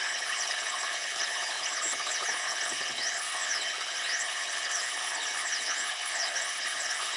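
Laser cutter's head-drive stepper motors whining in high tones that sweep up and down again and again as the head traces curves, over a steady machine hiss.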